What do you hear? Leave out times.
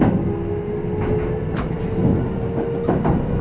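Onboard running sound of a Kintetsu 5211 series electric train, heard in motor car Mo 5261, accelerating. The traction motor whine rises slowly and steadily in pitch over the rumble of the wheels, with scattered clicks as the wheels pass over rail joints.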